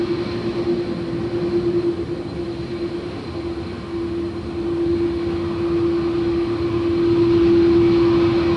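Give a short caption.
Airbus A330-202 airliner's jet engines running at low taxi power as it turns onto the runway: a steady droning hum over a broad whoosh.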